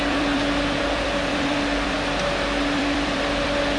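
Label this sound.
train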